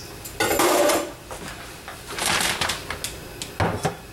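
Handling noises: a plastic bag rustling as it is moved, then a stainless-steel mixing bowl set down on a stainless-steel stovetop with a sharp knock and a couple of lighter clinks near the end.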